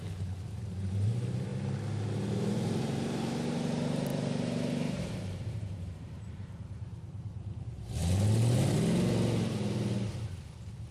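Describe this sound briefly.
Chevy 454 cubic-inch big-block V8 in a 2500 pickup revving hard in repeated bursts, each rising in pitch, with steady full-throttle running between them.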